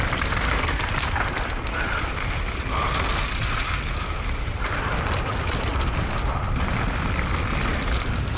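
Wind buffeting the microphone in a heavy, steady rumble, with scattered small clicks and rattles over it.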